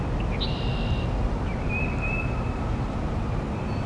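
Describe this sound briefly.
Outdoor pond ambience of small birds singing.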